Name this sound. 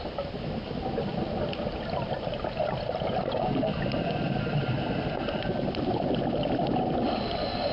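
diver bubbles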